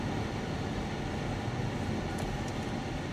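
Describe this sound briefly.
Steady road noise of a car driving on a snow-covered highway, heard from inside the cabin: tyre and engine rumble.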